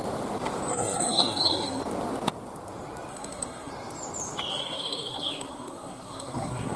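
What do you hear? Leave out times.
Small songbirds chirping a few times.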